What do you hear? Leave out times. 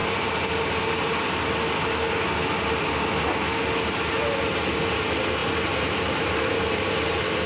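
A 5-foot veneer glue spreader running: a steady mechanical drone with a constant hum.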